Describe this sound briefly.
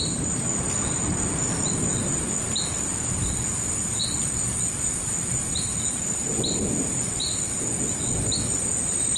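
Thunder rumbling in several rolls.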